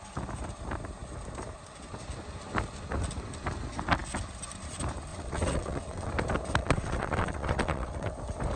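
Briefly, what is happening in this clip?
Heavy truck on the move: steady engine and road rumble with frequent short knocks and rattles throughout.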